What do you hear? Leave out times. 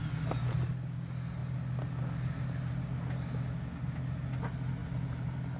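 Jeep Wrangler JK's V6 engine running slowly as it crawls over rocks.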